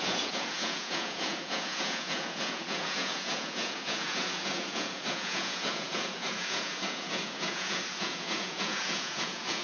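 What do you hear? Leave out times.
Steam whistle of ex-Deutsche Reichsbahn class 52 locomotive 56 548, heard from the cab as two long blasts over the steady rattle of the running engine. The first blast slides down in pitch.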